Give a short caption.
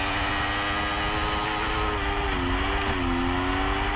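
Aprilia RSV4 RF's V4 engine under hard acceleration on track.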